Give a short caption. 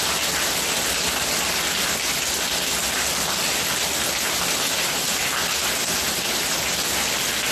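Steady rain falling on hard surfaces, an even hiss with scattered sharper drop splashes.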